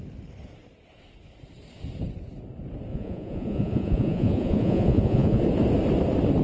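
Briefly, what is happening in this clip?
Wind rushing over a skier's camera microphone during a fast downhill run.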